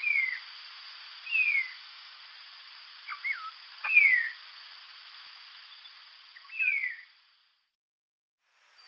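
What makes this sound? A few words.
starling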